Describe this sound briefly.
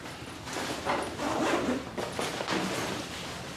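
A backpack's clamshell main compartment being zipped open and folded out by hand, in a series of irregular zipper pulls and fabric rustles with a few knocks.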